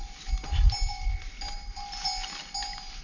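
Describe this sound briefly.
Bells on grazing livestock ringing as a steady, broken tone.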